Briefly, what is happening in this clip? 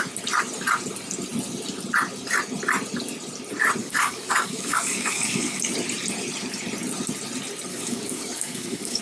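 Garlic butter sizzling in a skillet under trout fillets.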